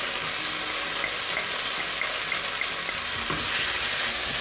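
Chopped onions and tomato paste sizzling in a nonstick pan with a steady hiss and a few faint pops. From about three and a half seconds in, a wooden spatula stirs and scrapes the mixture against the pan.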